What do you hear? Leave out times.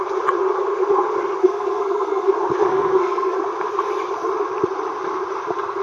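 Muffled underwater ambience of a swimming pool.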